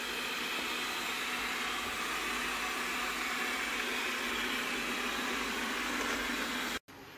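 Xiaomi Mi Robot Vacuum-Mop Pro robot vacuum running as it sets off from its dock on a cleaning run: a steady, even rushing hiss that stops abruptly about six and a half seconds in.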